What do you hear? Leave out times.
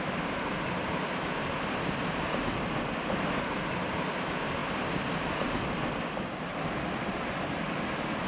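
Steady rushing of flowing river water, an even unbroken hiss.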